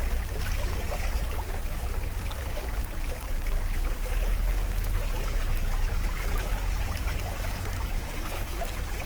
A small river flowing, called the Gambon.
Les Andelys, France, 21 September 2016